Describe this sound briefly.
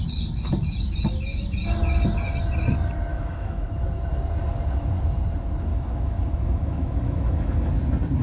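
DART electric commuter train running in along the platform: its wheels click over the rail joints.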